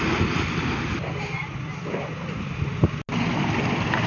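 Wind blowing on the microphone: a steady rushing rumble that cuts out for a moment a little after three seconds in.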